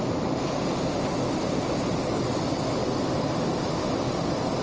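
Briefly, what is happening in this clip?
Cessna Caravan's single turboprop engine and propeller heard from inside the cabin on approach to landing.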